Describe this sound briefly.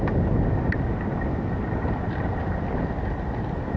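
Wind buffeting a bike-mounted camera's microphone over the rumble of road-bike tyres rolling on a gravel lane.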